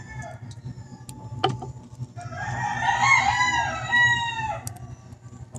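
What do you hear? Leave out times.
Roosters crowing again and again, about six crows one after another, with a few sharp clicks between them.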